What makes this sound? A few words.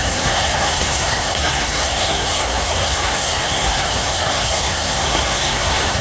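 frying food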